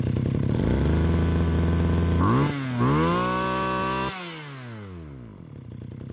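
Small grass-cutter engine running just after an electric start from a 4-cell battery pack. It runs steadily, is revved up sharply about two and a half seconds in and held high, then the throttle is released and the revs fall back to idle.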